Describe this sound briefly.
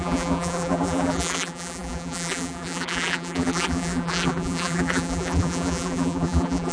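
Outboard motor of a small fishing boat idling with a steady low hum, with wind rumbling on the microphone.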